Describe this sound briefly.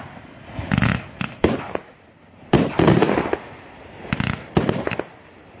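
Consumer firework cakes firing shot after shot.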